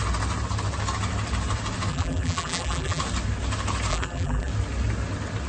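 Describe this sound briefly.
Thick paneer and fenugreek gravy bubbling in a non-stick pan at a simmer, over a steady low hum.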